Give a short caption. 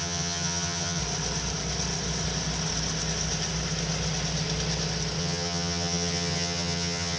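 Small gasoline engines of walk-behind concrete power trowels running steadily.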